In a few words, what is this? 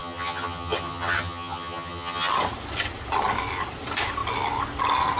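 pouring water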